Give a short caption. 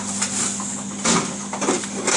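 Plastic toy trucks pushed across a laminate floor.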